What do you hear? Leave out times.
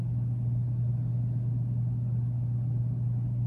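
Steady low electrical or motor hum that runs unbroken.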